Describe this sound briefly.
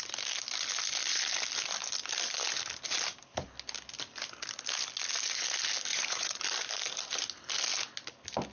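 Foil wrappers of baseball card packs crinkling and tearing as they are ripped open by hand, pack after pack.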